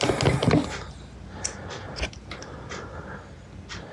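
Handling noise from fingers on the camera as it is moved: a short run of clicks and rubbing in the first second, then a few faint isolated clicks and taps with near quiet between.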